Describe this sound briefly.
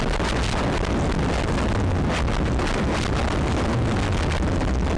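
Formula Ford 1600 race car's Ford 1600 crossflow four-cylinder engine running hard at racing speed, loud and continuous, with heavy wind noise on the microphone.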